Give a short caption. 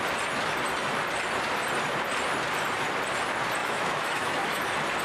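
Rows of old mechanical straw-mat weaving looms running together: a loud, steady mechanical din with faint rapid ticking in the high end.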